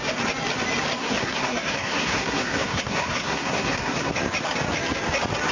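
1914 Wallis & Steevens EXP-class steam traction engine working as it drives along, a loud, steady mix of steam and mechanical running noise.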